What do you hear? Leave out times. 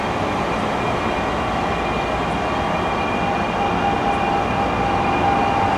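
Ten-car train of GE Arrow III electric multiple-unit cars departing, a steady run of motor and wheel-on-rail noise as the cars roll past.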